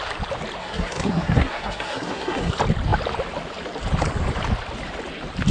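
Canoe paddle strokes dipping and pulling through fast-moving river water, with splashing along the hull and wind rumbling on the microphone.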